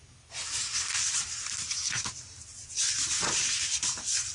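Pages of a paper picture book being turned by hand: faint rustling and crinkling of paper with small taps, starting about half a second in and louder near the end.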